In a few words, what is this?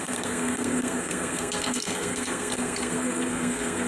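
bolts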